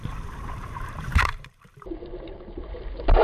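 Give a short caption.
Sea water sloshing and splashing at the surface.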